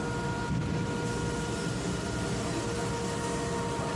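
Steady mechanical hum of background machinery, holding a few constant tones, with one short low thump a little under a second in.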